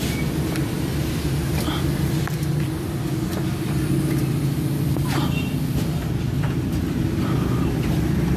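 Vehicle engine running steadily at idle, a low rumble, with a few scattered light clicks over it.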